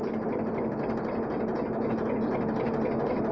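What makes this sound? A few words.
boat engine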